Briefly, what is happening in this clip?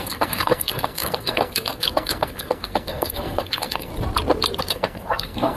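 Close-miked chewing and slurping of enoki mushrooms in thick chili sauce: rapid wet mouth clicks and smacks.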